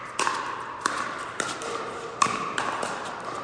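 Pickleball paddles hitting the hollow plastic ball in a quick volley exchange: five or six sharp pops, each with a short ring, roughly half a second to a second apart. The loudest is a little past halfway.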